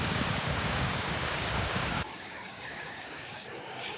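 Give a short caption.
Rows of fountain jets spraying and splashing into a pool: a steady rush of water.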